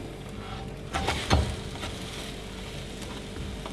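Egg-batter cheese pancake frying in a little oil in a non-stick pan, a faint steady sizzle. A little over a second in come two short soft knocks as the pancake is turned over in the pan.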